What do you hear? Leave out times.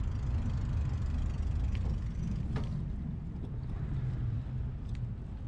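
Steady wind rumble buffeting the microphone while cycling.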